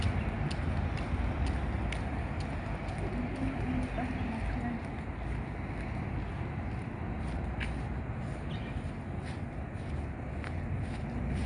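City street ambience: a steady low hum of distant traffic with scattered faint ticks.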